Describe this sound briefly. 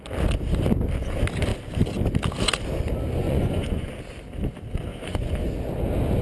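Heavy steady wind rush on a helmet camera's microphone in skydiving freefall.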